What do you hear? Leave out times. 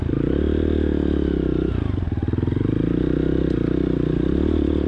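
Dirt bike engine running close by at low trail speed, its revs rising and falling as the throttle is opened and eased off several times.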